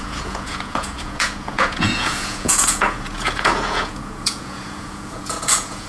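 A handful of sharp plastic clicks and taps, the loudest about one and a half seconds in, as a plastic heat-shrink tubing assortment box is handled and its hinged lid is opened.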